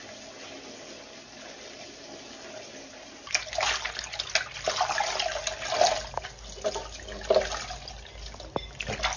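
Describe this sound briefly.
Tap water running into a plastic basin of soapy laundry.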